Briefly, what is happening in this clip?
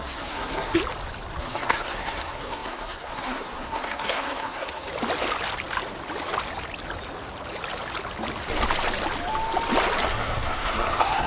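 Gentle water lapping and light splashing at a lake's edge, with a dog wading in the shallows.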